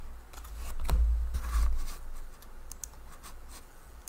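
Hockey trading cards being flipped through by hand, the card stock sliding and clicking against itself in short, scattered ticks, with soft low bumps of the cards and hands on the table about a second in.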